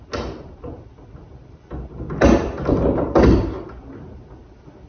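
Hard knocks and clunks as an aftermarket rear wing on its uprights is handled and seated against the ducktail base of the car: one light knock near the start, then three louder ones about half a second apart near the middle.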